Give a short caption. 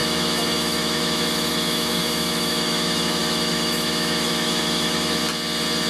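Air compressor running steadily under the hiss of a Raptor bed-liner spray gun.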